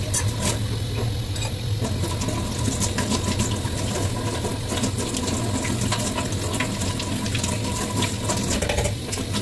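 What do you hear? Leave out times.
Kitchen tap running into a stainless steel sink, water splashing as a small steel pot is rinsed under it, with scattered light clinks.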